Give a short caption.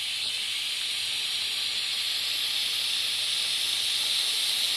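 TIG welding arc: a louder burst as the arc starts.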